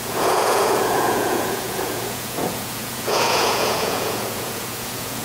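A person's slow audible breaths through the nose, two of them about three seconds apart, each starting sharply and fading away.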